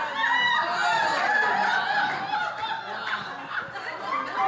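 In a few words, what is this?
audience laughter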